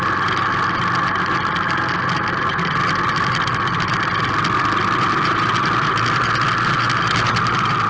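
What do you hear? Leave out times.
A motor vehicle's engine running at a steady pitch as it drives over dirt and cobblestone roads, with a constant hum and road noise.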